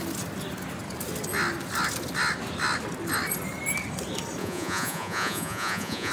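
Birds calling in two series of short, evenly spaced calls: four in a row about one and a half seconds in, then several more about four and a half seconds in.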